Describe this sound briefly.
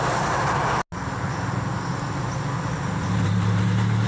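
Motor traffic.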